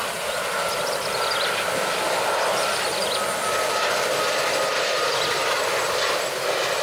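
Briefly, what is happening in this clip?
Airbus A330 jet engines on landing approach.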